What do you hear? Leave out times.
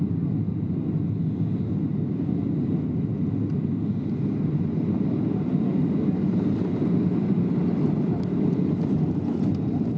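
Cabin noise inside a Boeing 737-700 on the ground after landing: a steady low rumble of its CFM56-7B engines and the aircraft rolling along the taxiway.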